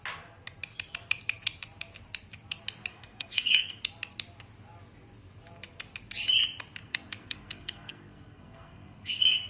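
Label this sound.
bulbul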